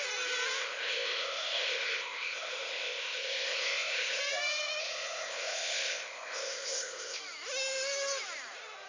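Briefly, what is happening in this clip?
Several radio-controlled racing cars lapping a track, their small motors giving a high-pitched buzz that rises and falls as they accelerate and slow for the corners, the cars overlapping and passing.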